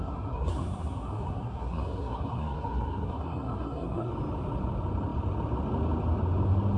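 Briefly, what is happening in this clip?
City street traffic: a steady hum of passing cars and trucks.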